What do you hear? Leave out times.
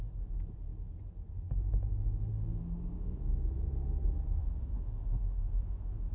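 Inside a moving car on a wet road: steady low engine and road rumble.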